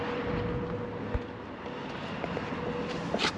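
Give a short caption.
Wind on the microphone over a steady outdoor background with a faint steady hum.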